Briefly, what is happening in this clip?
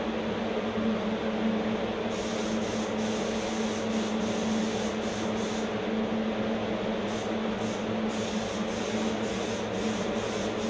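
HVLP spray gun hissing as it sprays paint onto an engine block, the hiss coming in on-and-off bursts as the trigger is pulled and released.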